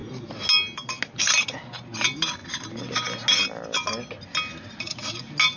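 Metal exhaust parts clinking and knocking together as they are handled: an irregular string of sharp metallic clinks, some ringing briefly.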